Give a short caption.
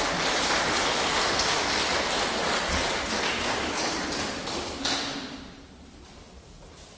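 Audience applauding after a string quartet movement: a brief hush.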